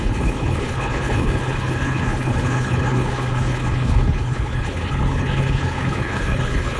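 Motorboat's engine running steadily at cruising speed as the boat planes across the water, a steady hum with wind buffeting the microphone.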